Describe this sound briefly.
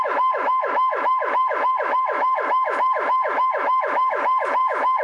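Police vehicle siren sounding loud and continuous in a fast, regular warble.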